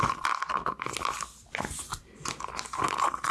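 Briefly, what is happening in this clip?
Fruit punch Ice Cubes chewing gum being chewed with the mouth right at the microphone: a steady run of quick wet clicks and smacks, broken by brief pauses.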